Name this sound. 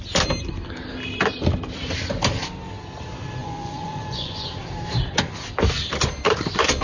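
power window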